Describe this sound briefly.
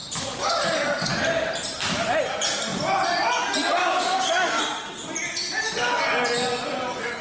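Basketball game sound in a gymnasium: the ball bouncing on the hardwood court amid many short impacts, with players' voices calling out, all echoing in the large hall.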